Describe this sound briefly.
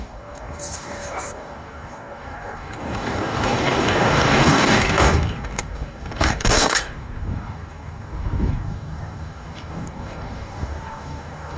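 A delivery truck's metal pull-out walk ramp sliding in its track.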